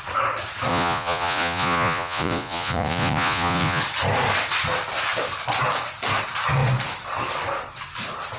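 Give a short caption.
Dogs play-wrestling on a hardwood floor: scuffling and clicking paws.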